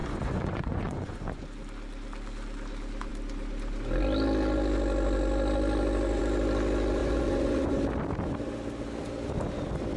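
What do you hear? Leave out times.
2014 Fiat 500L's 1.4-litre turbocharged four-cylinder, heard through its stock muffled exhaust right at the tailpipe.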